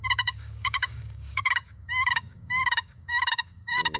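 Long box turkey call, a walnut paddle on a poplar box, being purred: the paddle is pinched tight and dragged across the rail in short strokes. It gives a string of about nine rattling purrs, a little more than half a second apart.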